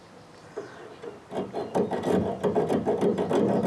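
Hacksaw cutting through a rusty metal fuel line in short, rough back-and-forth strokes. It starts about one and a half seconds in and gets louder.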